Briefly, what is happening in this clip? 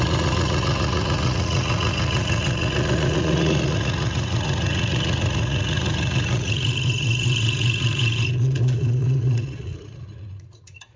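Hegner Multicut 2S scroll saw running, its reciprocating blade cutting through wood with a steady hum and rattle.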